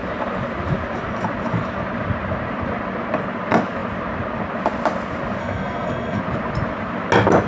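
Screwdriver tip clicking and scraping against a table fan's metal end cover while prying out its gunmetal bush bearing. A few sparse light clicks, with a louder pair near the end.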